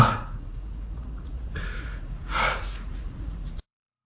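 A man's short voiced "huh" breath, followed by two breathy sighs about two seconds later, with the sound cutting off suddenly near the end.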